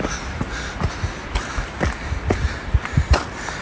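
Footsteps of a hiker walking briskly up a rocky, rooty forest trail, about two steps a second.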